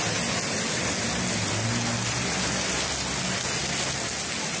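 Heavy rain and rushing muddy floodwater, a steady dense hiss that does not let up.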